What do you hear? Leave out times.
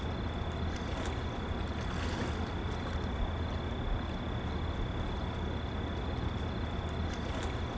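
Steady low rumble with an even hiss and a faint, constant high whine, with a few faint ticks.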